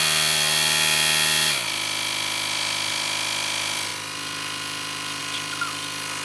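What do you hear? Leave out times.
Baby Lock Enterprise ten-needle embroidery machine sewing the satin-stitch border, its motor running at a steady speed.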